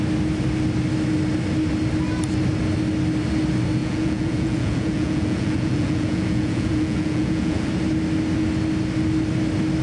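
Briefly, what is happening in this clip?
Steady cabin noise of a Boeing 787-10 taxiing: an even low rumble from the running engines and airframe, with a steady hum.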